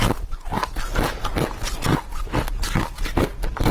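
Ice being chewed and crunched between the teeth, picked up by a clip-on microphone close to the mouth: a quick, irregular run of sharp crunches, about three or four a second.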